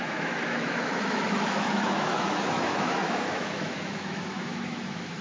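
A car passing by out of sight, its tyre and engine noise swelling to a peak about one and a half seconds in and fading away over the next few seconds.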